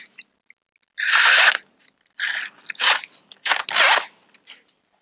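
Cordless drill's chuck being tightened on an extension bar, with four or five short grinding bursts, a faint high whine in some, the loudest about four seconds in.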